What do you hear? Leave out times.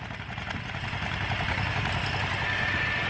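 1947 SOLO H8 stationary engine running steadily, a fast even patter of firing beats, driving a flat belt to a saw bench.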